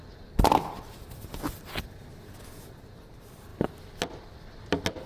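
Steady rain noise broken by a series of sharp knocks and taps, the loudest about half a second in with a brief ring, then several smaller ones near the end.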